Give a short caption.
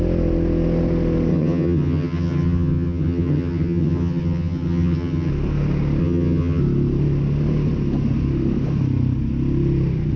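Polaris 570's single-cylinder engine running under way, its revs rising and falling again and again as the throttle is worked.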